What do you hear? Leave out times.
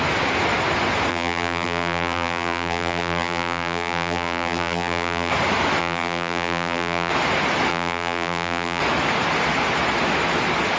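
Steady rain, an even hiss with no single drops or thunder standing out.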